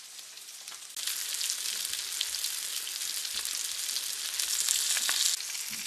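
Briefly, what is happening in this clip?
Small bluefish and horse mackerel frying in oil in a pan.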